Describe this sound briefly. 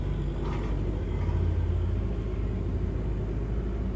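Kubota tractor's diesel engine running steadily.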